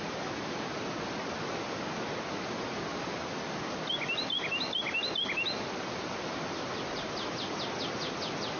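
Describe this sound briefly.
Water rushing steadily over a low dam's spillway.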